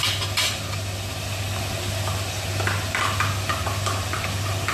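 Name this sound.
mixer grinder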